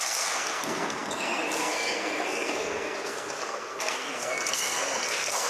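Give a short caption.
Ball hockey play in a large indoor arena: sharp clacks of sticks hitting the ball and the floor, scattered all through, under players' shouts.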